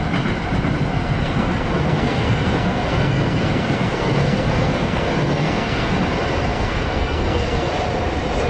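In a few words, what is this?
passing train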